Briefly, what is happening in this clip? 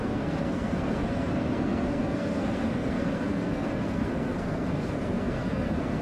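A Nissan Frontier pickup's engine running steadily as the truck crawls through deep snow, a continuous low-pitched drone with no breaks.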